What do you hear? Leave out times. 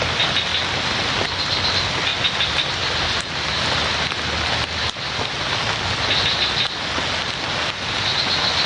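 Steady heavy rain falling on leaves.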